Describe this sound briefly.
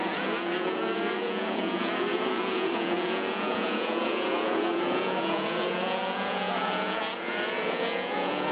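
A pack of Ferrari race cars passing at full throttle. Several engines sound at once, each climbing steadily in pitch as the cars accelerate through the gears.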